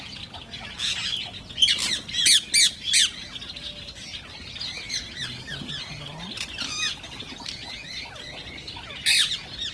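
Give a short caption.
Indian ringneck (rose-ringed) parakeets calling as a flock: many short, shrill squawks overlapping one another without a break.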